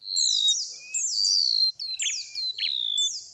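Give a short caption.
Bird-lure recording of a mixed chorus of golden-bellied gerygone, white-eye and tailorbird calls.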